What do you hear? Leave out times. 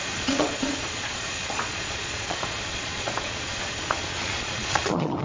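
Tap water running into a stainless steel sink: a steady hiss with scattered small clicks and clinks.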